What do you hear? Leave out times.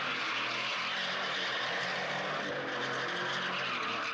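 Pickup truck engine revving hard with its rear tyres spinning and sliding on dirt and gravel, doing donuts.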